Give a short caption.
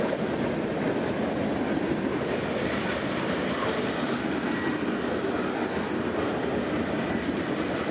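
Cars of a mixed freight train rolling past steadily, steel wheels rumbling and clicking on the rails.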